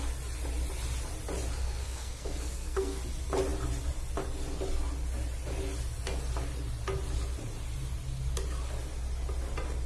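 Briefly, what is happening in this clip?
Wooden spatula stirring chicken pieces through a thick onion-tomato masala in a kadhai, with irregular scrapes and knocks against the pan over a steady sizzle of frying.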